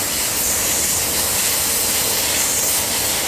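Compressed-air blow gun on a coiled air hose hissing steadily as it blasts dust off a vehicle's body.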